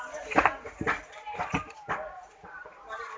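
Light, irregular clicks and knocks of hollow plastic display busts being handled and moved, with faint voices in the background.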